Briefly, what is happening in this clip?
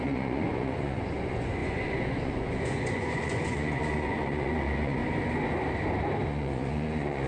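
Alstom Metropolis C830 metro train running through a tunnel, heard from inside the carriage: a steady rumble of wheels and running gear with a traction whine.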